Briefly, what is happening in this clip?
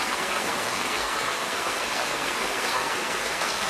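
Heavy rain falling steadily.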